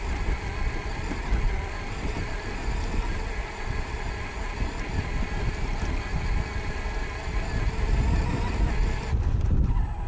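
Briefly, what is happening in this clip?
Traxxas X-Maxx electric RC monster truck's brushless motor and drivetrain whining at speed, picked up on board, over the rumble of the chassis and tyres on rough grass.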